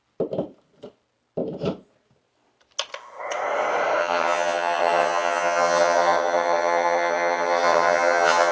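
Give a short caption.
A wick trimmer snipping the wooden wicks of candles in metal tins, one sharp click after another, with a couple of duller knocks.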